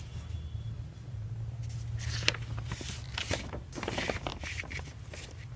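Paper rustling and crackling as a printed exam question booklet is opened and its pages handled, in a run of short rustles from about one and a half seconds in until near the end, over a steady low hum.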